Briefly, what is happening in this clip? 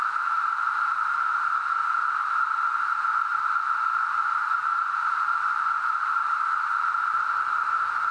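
Dense chorus of Brood XIII 17-year periodical cicadas (Magicicada), a loud, constant hum held at one steady pitch.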